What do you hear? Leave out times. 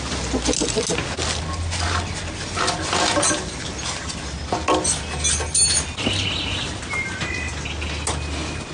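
Scattered clicks and knocks of a new exhaust muffler and its rubber hanger being handled.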